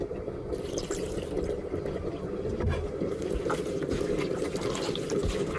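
Water poured into a pot of raw, spice-coated pork pieces, followed by the wet squelching of a gloved hand mixing the meat. There is a dull thump about two and a half seconds in.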